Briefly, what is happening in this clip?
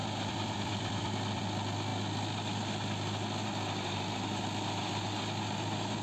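Mahindra Yuvo tractor's diesel engine running steadily under load while driving a rotary tiller through wet paddy mud.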